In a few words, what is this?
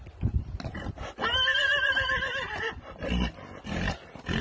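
horse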